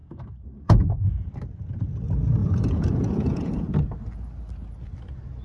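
Handling noise from a camera being brought out of the dark: a sharp knock about half a second in, then a couple of seconds of rubbing and rustling that ends in a click.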